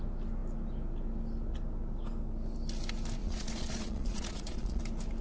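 Eating sounds: scattered small chewing clicks, then a couple of seconds of paper food wrapper rustling and crinkling about two and a half seconds in, over a steady low hum inside the car.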